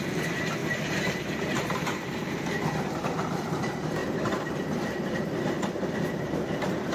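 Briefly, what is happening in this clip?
Borewell drilling rig running steadily under load, its engine and turning drill string making a loud, continuous clattering rumble.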